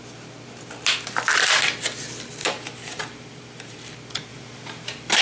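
Lure packaging being handled and opened by hand, crinkling and rustling in short bursts with a few clicks, the loudest burst near the end, as a football jig is taken out of its package.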